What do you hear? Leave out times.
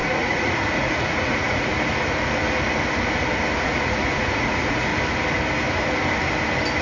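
Schaublin SV-51 milling machine running at 400 rpm under power feed, its boring bar taking a light 0.1 mm facing cut across a welded steel plate: steady running noise with a thin high whine.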